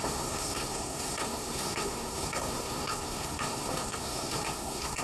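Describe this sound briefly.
Cotswold Heritage Atlas model steam engine running on live steam.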